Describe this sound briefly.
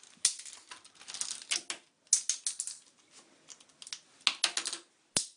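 Plastic clothespins clicking and clattering against each other and the plastic basket in irregular bursts as an African grey parrot rummages through them with its beak.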